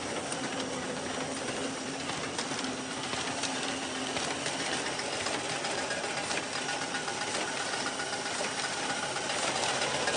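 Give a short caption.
Brehmer 381/4 book thread-sewing machine with its feeder running, a steady mechanical clatter of many fast clicks from its sewing and feeding mechanism.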